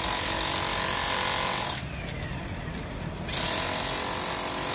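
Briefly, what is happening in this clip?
Bosch GSH 500 5 kg corded demolition hammer with a flat hex chisel, hammering continuously as it breaks out concrete.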